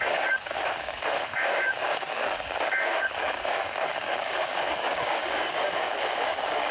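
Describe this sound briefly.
Weather radio speaker hissing with static from a weak NOAA Weather Radio signal.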